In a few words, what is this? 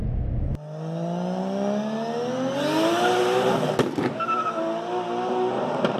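car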